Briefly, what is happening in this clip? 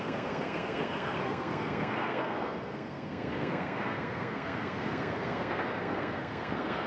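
Boeing 777's GE jet engines during the landing rollout just after touchdown: a loud, steady rush of engine noise.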